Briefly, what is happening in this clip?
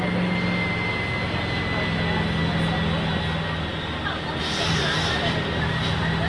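Interior sound of a Mercedes-Benz OF-1519 front-engined city bus under way, its diesel engine note stepping up and down as the bus speeds up and eases off, with a steady high whine over the top.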